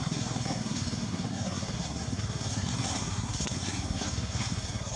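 A small engine running steadily at idle, a low hum with a fast even pulse, with one sharp click a little past halfway.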